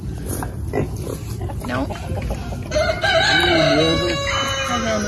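Rooster crowing: one long, wavering crow that starts about halfway through.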